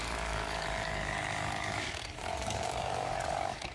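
Electric fillet knife buzzing steadily as it cuts into a catfish, dipping briefly a couple of times as the blades work through the fish.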